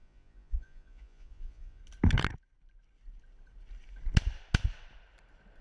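Two shotgun shots about half a second apart, some four seconds in, fired at a woodcock and missed. A short, loud burst of noise comes about two seconds before the shots.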